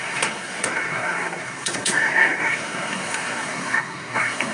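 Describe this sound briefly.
Rimage robotic CD duplicator running: its disc-transport arm and drive trays moving.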